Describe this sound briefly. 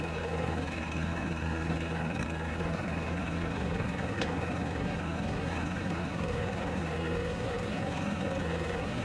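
Boat engine running steadily at a constant speed, a low even drone, with a few faint clicks.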